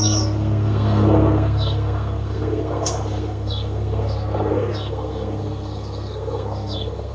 edge of Cabrieres, overlooking the Chemin Vieux - evening village ambiance
Overlooking the Chemin Vieux, a neighbour prunes her wisteria, birds call, light aircraft passes above, dog barks, distant childrens voices